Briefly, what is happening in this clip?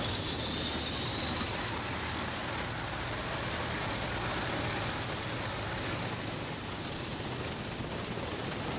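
Class 55 Deltic diesel locomotives' Napier Deltic two-stroke opposed-piston engines running under way, with a steady low drone and wheel and rail noise.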